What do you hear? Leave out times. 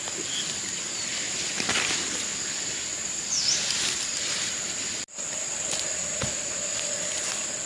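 Outdoor insect chorus: a steady, high-pitched insect drone.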